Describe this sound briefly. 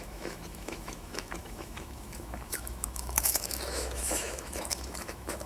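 Close-miked biting and chewing of steamed broccoli, with many small crunches and wet mouth clicks spread through.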